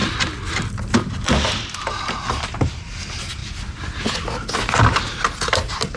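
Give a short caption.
BMW E46 plastic windshield cowl trim being pulled up, its retaining tabs and clips popping out of the body with a series of irregular sharp clicks, cracks and knocks.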